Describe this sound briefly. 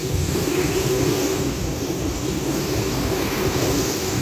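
Automatic car wash machinery running: a steady mechanical rumble, with water spray hissing louder at times.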